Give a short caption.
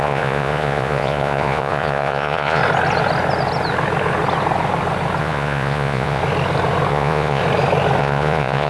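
Class 37 diesel locomotive's English Electric V12 engine grunting under power while hauling hopper wagons, a steady low drone that grows louder as it approaches.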